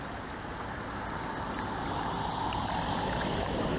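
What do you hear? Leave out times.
Fast-flowing river water rushing steadily.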